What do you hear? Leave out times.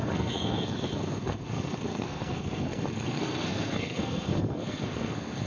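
Steady engine drone and rushing wind and road noise of a road vehicle, heard from on board while it drives along.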